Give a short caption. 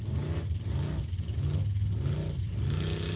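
Lifted 4x4 mud truck's engine revving over and over as it drives through a mud pit, the pitch rising and falling with each blip of the throttle.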